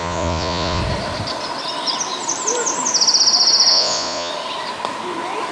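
A small songbird singing: a run of quick high notes that builds into a fast, even trill about two and a half seconds in. There is a faint low rumble at the start and a single sharp click near the end.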